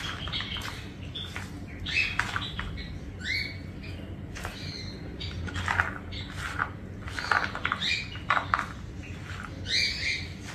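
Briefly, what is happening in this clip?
Pet birds chirping in short, scattered calls throughout, over a steady low hum.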